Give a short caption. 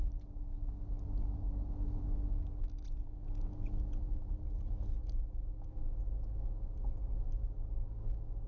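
Car engine and road rumble heard from inside the cabin while driving.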